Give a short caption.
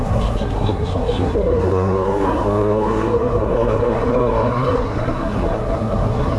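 Motorcycle engine under way in traffic, its revs climbing and falling several times through the gears.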